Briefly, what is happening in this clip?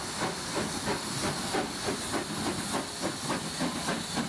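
Hudswell Clarke 0-6-0 saddle tank steam locomotive hissing steadily as steam blows off.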